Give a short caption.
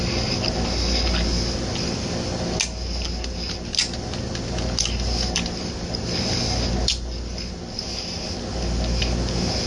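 A spoon scraping and chipping at hard, freezer-burned ice cream in a cardboard carton: a series of sharp scrapes and clicks at irregular intervals, over a steady low hum.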